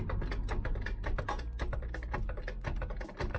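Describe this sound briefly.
Hand ratchet wrench clicking in quick, irregular strokes while a bolt is turned on the rear shock absorber mounting.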